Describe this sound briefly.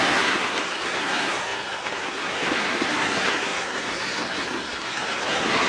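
Bow wave of a sail training schooner heard from the bowsprit: water rushing and washing along the bow as the ship sails at about 4 knots in a 9-knot wind.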